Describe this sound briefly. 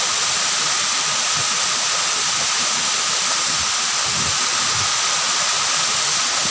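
Waterfall pouring down a rock face into a pool: a steady rushing hiss.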